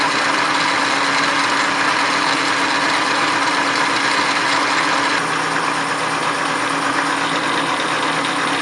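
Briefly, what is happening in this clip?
Boye & Emmes 16-inch engine lathe with its 5 HP drive running under power: a steady mechanical whir with gear whine from the head and drive.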